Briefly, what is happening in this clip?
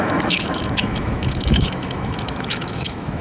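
Gritty crunching and scattered sharp clicks of wet sand being scraped and dug through by hand, over a steady low hiss.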